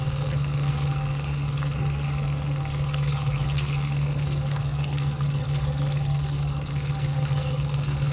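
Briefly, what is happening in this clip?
Small motor running steadily with an engine-like hum, driving a model engine's belt and pulleys.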